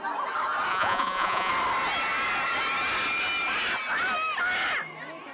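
A crowd of young fans screaming and cheering, many high-pitched voices overlapping. The screaming falls away sharply about five seconds in, leaving quieter chatter.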